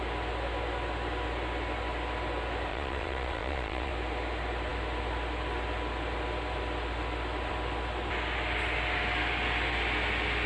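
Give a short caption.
Sapphire RX 570 graphics card's single cooling fan running as a steady whir over a low hum.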